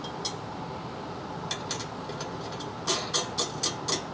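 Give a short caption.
Socket ratchet clicking as a 17 mm bolt on the steel engine-stand arm is turned, in two runs of quick clicks.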